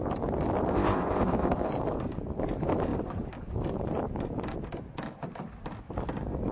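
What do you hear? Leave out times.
Wind on the microphone and water lapping around canoes on open water, with faint, indistinct voices.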